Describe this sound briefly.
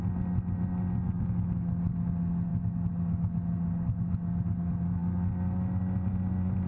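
Sea-Doo personal watercraft engine running at a steady cruise of about 30–35 mph: a loud, steady low drone whose pitch drifts only slightly.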